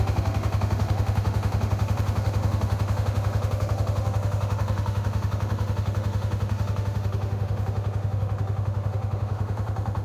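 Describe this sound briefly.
Two-wheel power tiller's single-cylinder diesel engine running steadily under load, with a rapid, even thudding beat.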